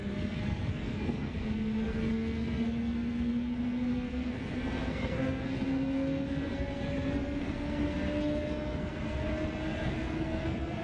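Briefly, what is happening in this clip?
Inside a carriage of an EN71 electric multiple unit picking up speed.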